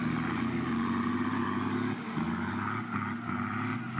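4x4 off-road vehicle's engine running at a steady pitch, with a brief dip in level about two seconds in.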